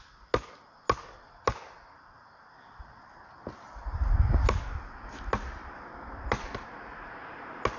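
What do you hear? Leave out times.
Sledgehammer striking a wooden 4x4 post: sharp cracking blows, four in quick succession.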